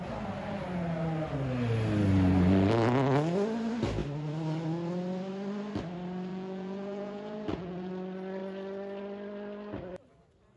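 Rally car engine coming down in revs as it slows through a corner, then accelerating hard away up the gears. There is a gear change about every two seconds, each followed by the revs climbing again. The engine sound cuts off suddenly near the end.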